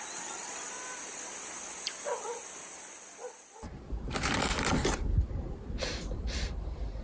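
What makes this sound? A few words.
plastic packaging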